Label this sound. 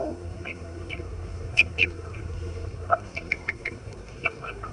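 chicken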